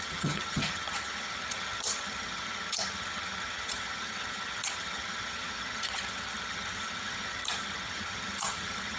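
Homemade fluffy slime made with white glue and shaving cream being squished, folded and pressed down on a stone counter by hand. It gives short sharp pops and clicks as trapped air pockets burst, roughly one a second.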